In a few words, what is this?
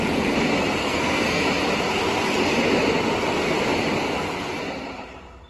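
train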